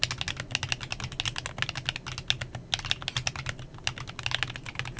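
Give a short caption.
Continuous fast typing on a Klein Mont Cervin custom mechanical keyboard with factory-lubed Kinetic Labs Candy Vanilla switches: a dense run of key clacks with a few brief pauses.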